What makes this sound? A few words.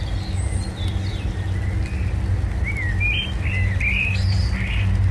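bird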